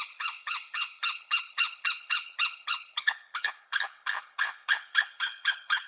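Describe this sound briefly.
White-tailed eagle calling.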